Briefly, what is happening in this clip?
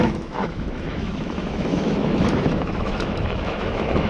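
Mountain bike descending a rough dirt trail at speed: steady wind buffeting on the action-camera microphone, tyres rolling over dirt and rocks, and many short knocks and rattles as the bike hits bumps.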